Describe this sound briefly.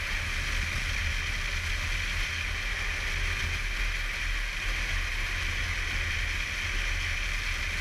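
Snowmobile running at a steady cruising speed on a packed snow trail, its engine and track making a continuous hiss-like drone. A heavy low rumble of wind buffets the helmet-mounted microphone.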